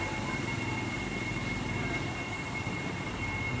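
Steady rumbling mechanical noise with a faint, constant high whine, mixed with water churning in aerated tubs of live fish.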